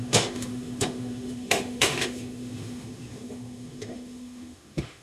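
Beef ribs set down on the steel grates of a pellet smoker: a handful of sharp metallic clinks and knocks in the first two and a half seconds, over a steady low hum. A single heavier thump comes near the end, just as the hum stops.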